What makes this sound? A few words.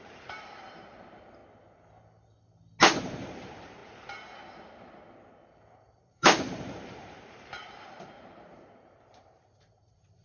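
rifle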